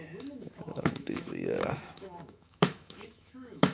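Hard-shell drone carrying case handled by hand, with two sharp clicks about a second apart near the end.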